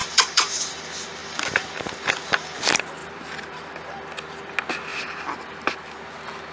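A series of sharp clicks and taps: three quick ones about half a second apart just after the start, a louder one near the middle, and scattered smaller ones later.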